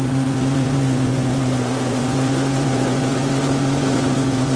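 Jet boat under way at a steady speed: its engine keeps up a constant drone over the rush of water and air past the boat.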